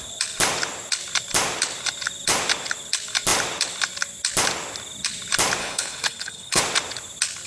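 Toy shotgun firing over and over, about one shot a second, each shot a sharp crack with a short hissing tail, with fainter clicks between the shots.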